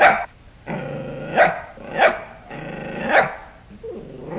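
A dog barking four sharp times, with drawn-out growls between the barks.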